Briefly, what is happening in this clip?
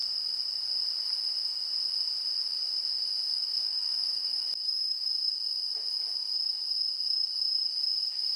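Crickets chirring in one steady, unbroken high trill, with a few scattered light clicks and cracks.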